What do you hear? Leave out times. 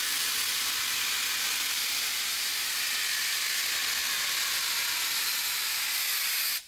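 Two steam locomotives, LMS Royal Scot class 46100 Royal Scot and BR Standard Class 7 70000 Britannia, starting a train away.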